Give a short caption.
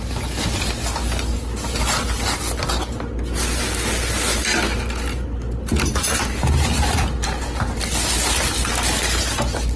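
Clear plastic takeout containers and paper napkins being handled: crinkling and rustling.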